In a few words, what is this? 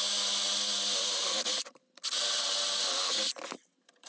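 drill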